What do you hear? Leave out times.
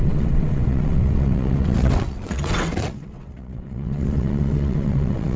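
Truck cab noise while driving: a steady low engine and road rumble with a few scattered knocks and rattles.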